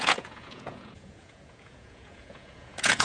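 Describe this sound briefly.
A car tyre crushing small objects on asphalt.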